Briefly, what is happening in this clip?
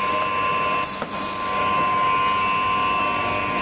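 Automated aluminium profile punching and cutting machine at work: a steady high-pitched motor whine, broken by about five short bursts of hiss.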